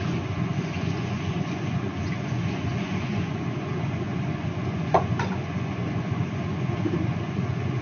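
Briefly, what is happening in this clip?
Steady hiss of a gas burner under a wok of fish in spice sauce simmering and steaming, with faint scattered crackles.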